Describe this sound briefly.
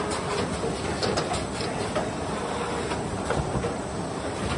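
Automatic rigid box making machine running: a steady mechanical clatter with frequent sharp clicks and knocks from its moving parts.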